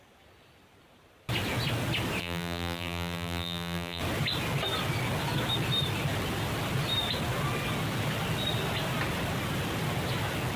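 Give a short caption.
Forest ambience.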